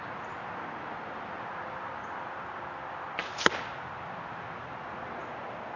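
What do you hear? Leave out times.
A faint crack of the shot from far off.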